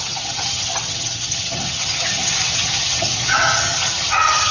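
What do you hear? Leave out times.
Chopped onions sizzling as they sauté in a nonstick frying pan, stirred with a spatula that scrapes against the pan a few times.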